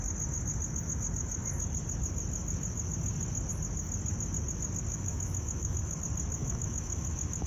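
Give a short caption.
Crickets trilling steadily in a high, continuous, rapidly pulsed chirr over a low rumble.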